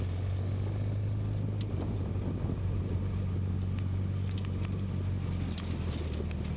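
Off-road vehicle's engine running steadily under load in second gear, with scattered small clicks and rattles over the noise of driving on a rough dirt trail.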